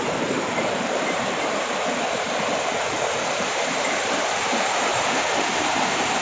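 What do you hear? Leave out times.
Whitewater of LeHardy Rapids on the Yellowstone River rushing steadily.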